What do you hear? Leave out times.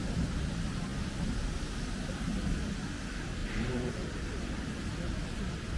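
Steady city street ambience: a continuous low traffic rumble with hiss, no single event standing out.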